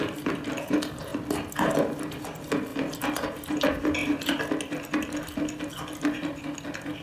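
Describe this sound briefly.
Close-up wet crunching and chewing of a block of chalk soaked in chalk paste, with many sharp crackles and sticky, squelchy mouth sounds, and a few louder crunches.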